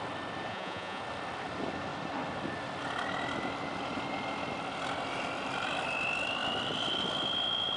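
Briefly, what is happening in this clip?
Boat engine running steadily.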